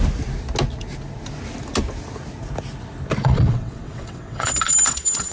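Two sharp clicks about a second apart, then a dull thump, then a short metallic jangle of keys near the end, inside a car's cabin.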